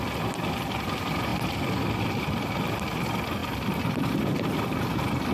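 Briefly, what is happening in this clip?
Boat engine idling steadily, with a few faint clicks over it.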